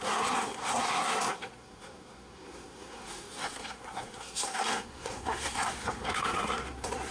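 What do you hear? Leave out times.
Scratching, scraping and small sharp clicks of soil being worked into a small bonsai pot around a freshly repotted maple's roots, in irregular bursts.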